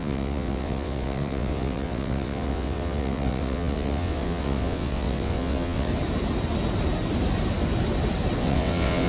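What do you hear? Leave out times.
LMS Royal Scot class 4-6-0 steam locomotive No. 46115 Scots Guardsman running slowly in with its train of coaches, its wheels and running gear growing steadily louder as it approaches.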